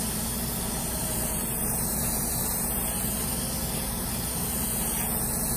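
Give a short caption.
Steady hum and hiss of airbrushing equipment, a spray booth extractor fan and airbrush compressor running, while gray lacquer is sprayed onto a plastic model hull.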